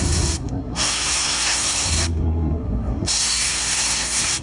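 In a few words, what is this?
airbrush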